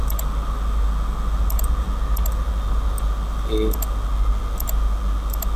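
Computer mouse button clicking, a scattering of sharp clicks about one every half second to second, over a steady low hum.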